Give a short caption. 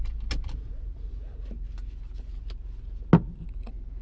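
Car sounds, most likely a 2015 Hyundai Tucson.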